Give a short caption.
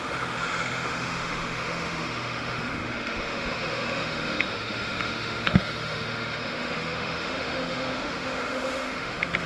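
Jet ski engine running steadily under load, pumping water up the hose to a flyboard, over a steady rush of water.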